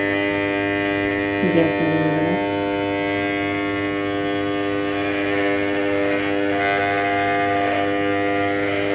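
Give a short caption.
Corded electric hair clipper running with a steady buzz while it is passed through long hair to shave the head.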